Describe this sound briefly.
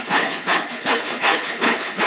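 Stanley back saw cutting across a wooden board by hand, its blade freshly rubbed with paste wax to ease the cut.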